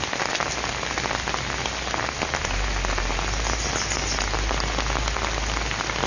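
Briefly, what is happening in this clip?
Steady rain falling on leaves and wet ground, with many separate drops ticking.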